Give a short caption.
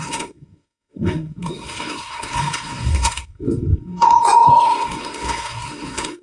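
Homemade wire-track ball machine running: balls rattle along the looping wire rails and the coil-spring lift, in stretches broken by short gaps.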